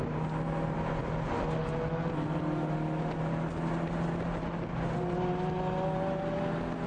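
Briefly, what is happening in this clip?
Citroën Saxo VTS four-cylinder engine heard from inside the cabin under hard track driving.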